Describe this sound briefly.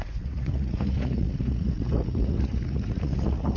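Banshee Spitfire enduro mountain bike running fast down a rough dirt trail: a steady rumble of tyres and wind buffeting the action camera's microphone, with frequent short clicks and clatters from the bike over the bumps.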